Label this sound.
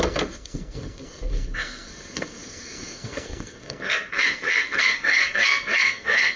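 falcon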